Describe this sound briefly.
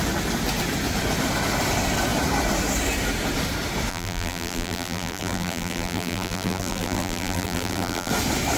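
A train rolling past close by: steady heavy rumble, with the cars' wheels clicking over the rails.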